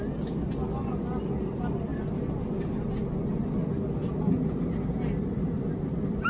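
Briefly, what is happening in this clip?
Steady rumbling drone of a jet airliner's cabin in cruise, engine and airflow noise, with faint passenger voices in the background.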